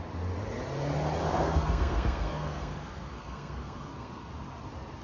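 A motor vehicle passing by, swelling to its loudest about one and a half seconds in and then fading, over a steady low rumble of distant traffic.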